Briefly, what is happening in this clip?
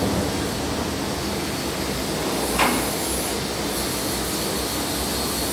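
Steady machine-shop background noise, broken by a few short bursts of hiss and clatter.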